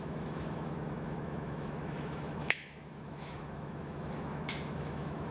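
A sharp snip of hand cutters cutting through a plastic cable tie about three seconds in, followed by a few faint clicks.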